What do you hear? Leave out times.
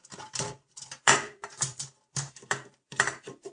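African grey parrot clattering an orange plastic cup and plastic toys against a stainless-steel sink and steel pot.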